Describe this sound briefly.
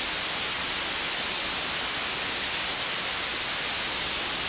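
Mini combine harvester running close up while it harvests wheat.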